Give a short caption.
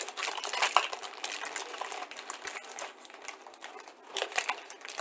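Thin clear plastic bag crinkling and rustling as plastic model-kit sprues are pulled out of it, with small clicks of the plastic parts knocking together.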